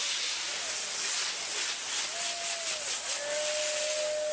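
Maltese ground fireworks (nar tal-art) firing on a wheel frame: sparks spray with a loud, steady hiss and light crackling. About halfway through a high whistle joins in, first bending in pitch, then held steady.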